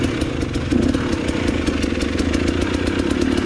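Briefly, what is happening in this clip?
KTM enduro motorcycle engine running at low revs, with several quick rises and falls in pitch as the throttle is blipped.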